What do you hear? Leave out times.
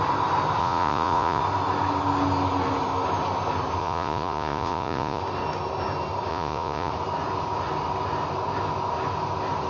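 Miele Softtronic W5820 front-loading washing machine spinning its drum at speed: a steady motor whine and rushing hum, its higher whine slowly falling in pitch and the sound gradually easing off as the spin slows.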